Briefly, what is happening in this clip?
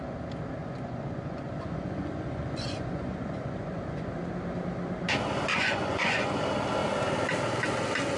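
A metal spatula scraping and clanking against a large aluminium wok as fried rice is stirred and tossed, over a steady frying sizzle.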